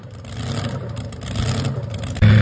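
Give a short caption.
Super modified 4WD pulling trucks' engines running hard at high revs while dragging a weight sled down a dirt track.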